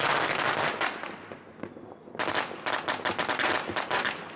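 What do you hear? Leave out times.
New Year's Eve fireworks and firecrackers going off.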